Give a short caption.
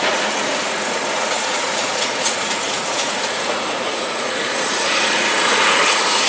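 Helibrás AS-350 B3 Esquilo helicopter running on the ground with its rotor turning, a steady turbine and rotor noise.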